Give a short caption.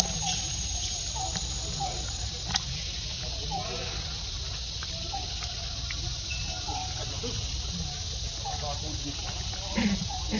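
Outdoor forest ambience: a steady high-pitched insect drone.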